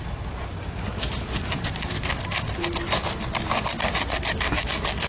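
Knife cutting through raw boneless chicken held in the hand, a quick run of short scraping strokes at several per second, louder over the last second or two and stopping suddenly just before the end.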